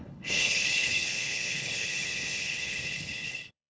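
A long, steady 'shhh' shush, held for about three seconds and then cut off.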